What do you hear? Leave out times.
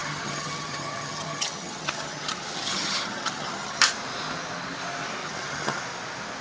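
Exhaust muffler being bolted onto a scooter with a Makita cordless ratchet.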